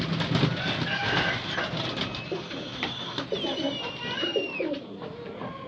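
Birds calling in a coop: low, short cooing calls of the kind pigeons make, and a few high, falling chirps about halfway through, after a noisier first couple of seconds.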